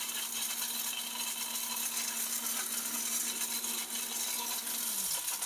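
Orpat blender motor running at full speed, grinding 250 g of turmeric in its 2.7-litre stainless steel jar: a loud, even whir with a steady hum. About five seconds in, the hum drops in pitch as the motor slows.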